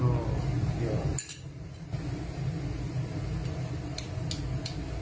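Kitchen utensils clinking lightly three times near the end, over a steady low hum.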